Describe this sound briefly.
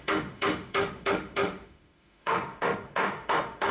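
Repeated hard strikes of a tool on wood, each with a short ring.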